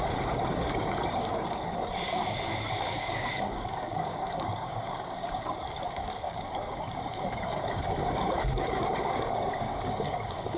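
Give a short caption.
Scuba divers breathing through regulators underwater.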